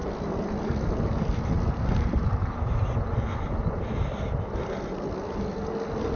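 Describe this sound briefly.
Wind buffeting the microphone of a recumbent trike riding along an asphalt road, mixed with the rolling noise of its knobby fat tyres.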